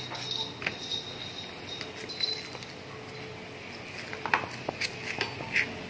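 Plastic spoon clicking and scraping against a metal food tin and clear plastic trays as wet cat food is dished out, with a quick cluster of sharper taps past the middle. Faint high-pitched mewing from young kittens runs through the first half.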